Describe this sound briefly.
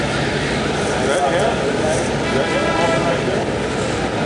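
Outdoor noise on a camcorder microphone: a steady rush of wind over a constant low hum, with indistinct voices in the background.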